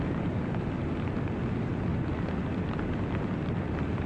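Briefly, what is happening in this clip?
Steady outdoor noise by a river during the spring ice drift, mostly a low rumble like wind on the microphone.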